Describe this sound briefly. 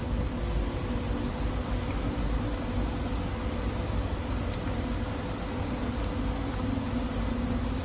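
Steady electrical hum and hiss, like a computer's fan and background noise picked up by the recording microphone.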